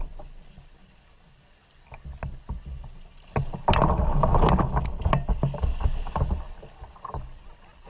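Water splashing and sloshing around a kayak on a river, with short knocks of the paddle and gear against the plastic hull; it gets much louder and busier about three and a half seconds in, then eases off.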